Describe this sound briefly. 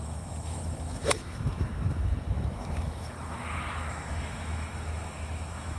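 A golf club striking a ball on a full swing.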